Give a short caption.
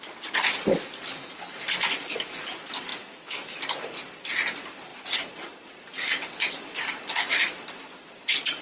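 Pages of a Bible being turned and leafed through by hand.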